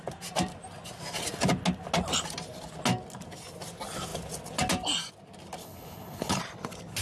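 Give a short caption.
Irregular metallic clanks and knocks as a metal bracket is shifted and pushed against the truck's dash frame while being lined up on its mounting studs.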